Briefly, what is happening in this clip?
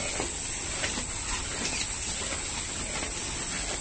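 A steady high insect drone, with faint crunching and tearing of cows chewing fresh grass and corn leaves.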